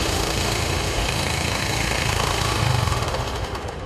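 Small motor scooter engine running as it rides along a street, with road and wind noise. The sound eases off near the end as the scooter slows to a stop.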